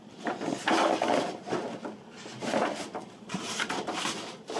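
Paper rustling in irregular bursts as a large printed instruction booklet is handled and turned over.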